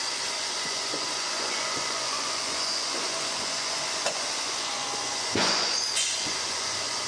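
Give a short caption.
Toilet paper production line machinery running steadily: a constant mechanical whir and hiss with a high steady whine. A few sharp clicks stand out.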